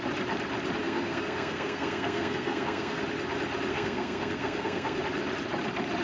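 Carbureted MerCruiser stern-drive engine idling steadily out of the water on flush muffs, heard up close through the open engine hatch.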